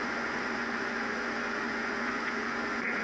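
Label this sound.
background hum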